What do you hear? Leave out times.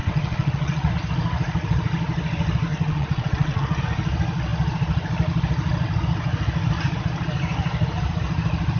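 Train passing over a level crossing: a steady low rumble of passenger coaches rolling by.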